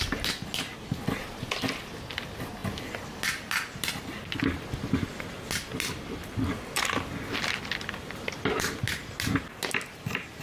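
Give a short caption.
Walnut shells being cracked open with a knife blade: irregular sharp cracks and snaps.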